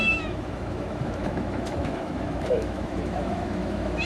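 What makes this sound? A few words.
cat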